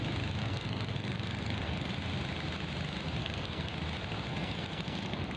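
A steady engine drone with a low hum, under a loud, even rushing noise; the hum eases slightly just after the start.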